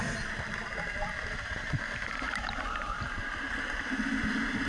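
Underwater sound heard through a camera housing: a steady hiss with faint gurgles and clicks of rising air bubbles from a scuba diver, and a low bubbling swell building near the end.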